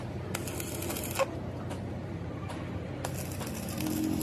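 Stick welding on a cracked truck axle housing: the arc crackles in two spells, with a sharp click about one and a half seconds in. A steady low hum runs underneath and grows near the end.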